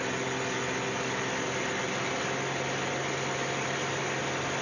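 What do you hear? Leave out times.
Single-engine aerobatic plane's piston engine and propeller running, heard from inside the cockpit.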